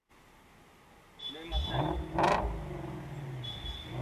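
Scooter ride through city traffic: engine and road noise that starts about one and a half seconds in, with a short loud burst about halfway through.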